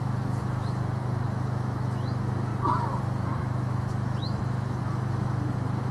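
Outdoor ambience over a steady low hum, with a few short rising bird chirps and one brief louder sound about two and a half seconds in.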